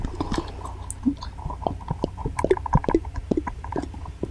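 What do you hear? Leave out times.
Close-miked ASMR mouth sounds: irregular soft wet clicks and smacks, over a faint steady low hum.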